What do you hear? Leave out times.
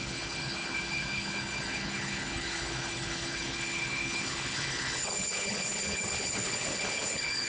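Casadei Alu Bender Photo edge-bending machine running: a steady mechanical hum and airy blowing noise with several high, steady whining tones. It grows louder.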